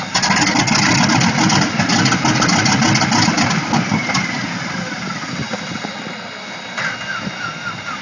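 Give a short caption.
North American P-64's Wright R-1820 Cyclone nine-cylinder radial engine being started after about 20 years without running.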